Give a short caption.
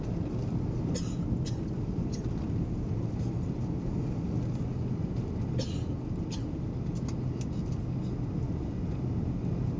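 Steady cabin noise of an airliner on approach, heard from inside the passenger cabin: a constant roar of engines and airflow with a low hum, and a few light clicks.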